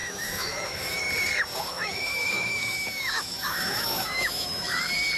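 A young woman screaming in terror: a run of long, high held screams, each up to about a second and a half, with shorter cries between them, over a thin steady high tone.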